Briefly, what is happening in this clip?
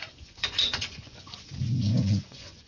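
Husky puppy and golden retriever puppy play-fighting: scuffling and sharp clicks.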